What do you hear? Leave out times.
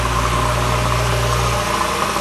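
JCB 3DX backhoe loader's diesel engine running under load. Its speed rises and falls a few times as the machine works.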